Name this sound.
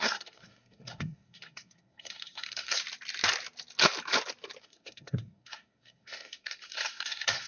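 card pack wrapper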